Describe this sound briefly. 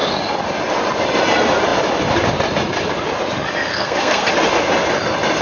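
Freight train wagons rolling past close by: a continuous rumble and clatter of steel wheels on the rails that swells and dips as the cars go by. Thin high wheel squeals come and go over it.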